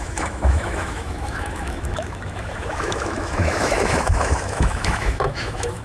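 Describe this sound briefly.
Steady low rumble of wind and lapping water around a fishing boat.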